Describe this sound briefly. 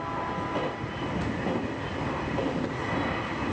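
Electric local train running, heard from inside the driver's cab: a steady rumble of motors and wheels on the rails.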